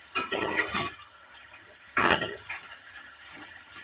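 Metal spatula stirring okra simmering in a thin gravy in a pan: two wet stirring strokes about two seconds apart, over a faint steady simmering hiss.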